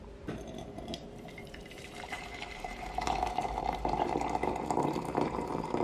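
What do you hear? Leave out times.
Tea poured into a glass cup.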